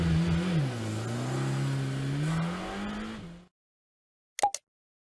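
A car engine accelerating, with a drop in revs about half a second in like a gear change, then revving up again and fading out. After a pause, two sharp clicks.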